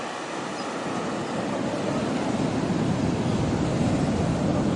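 Ocean surf breaking and washing on a sandy beach: a steady rush of noise that grows gradually louder.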